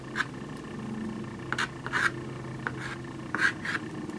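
Daniel Smith watercolor stick drawing on paper in several short, scratchy strokes, often in pairs.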